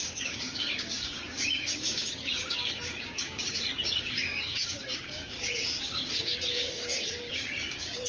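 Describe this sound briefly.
A cage of budgerigars chattering and chirping busily.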